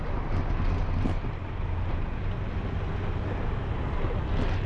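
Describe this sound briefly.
Road traffic running steadily: a continuous rumble of vehicle engines and tyres, with a few faint short higher sounds on top.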